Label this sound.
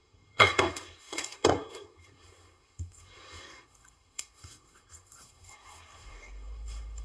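food handling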